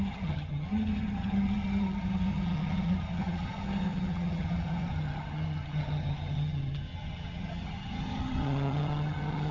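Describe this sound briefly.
Kawasaki Z750 inline-four engine heard from on board while riding, over a steady low wind rumble on the microphone.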